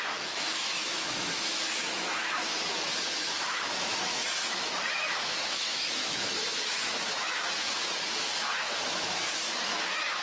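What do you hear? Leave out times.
Automated pneumatic spool-winding machine running.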